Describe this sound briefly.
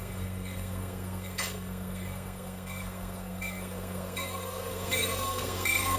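NJ Transit F40PH-2CAT diesel locomotive pulling into the station past the platform with its Comet coaches, its engine giving a steady low hum.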